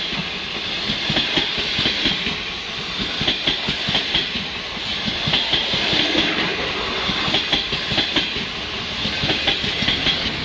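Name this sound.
passenger train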